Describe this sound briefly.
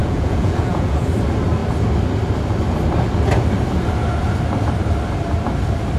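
Toei Asakusa Line 5300-series subway car running, heard from inside the car above its VVVF inverter: a steady rumble of wheels and running gear.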